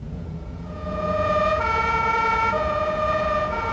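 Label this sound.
siren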